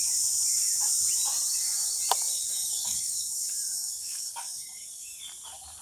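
Steady high-pitched drone of insects with faint bird chirps over it, and a couple of sharp clicks about two and four seconds in.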